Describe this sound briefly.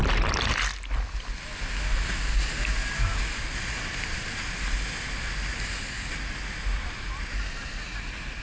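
Whitewater rapid rushing steadily around a kayak.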